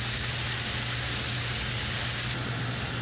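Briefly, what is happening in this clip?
N scale model passenger train running on layout track.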